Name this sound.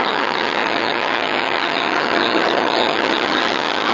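outdoor ambience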